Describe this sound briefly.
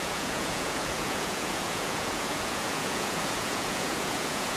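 Steady rush of a waterfall cascading down a stepped rock face, water splashing over the boulders.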